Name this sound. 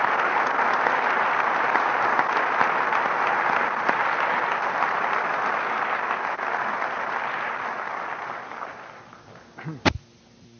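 applause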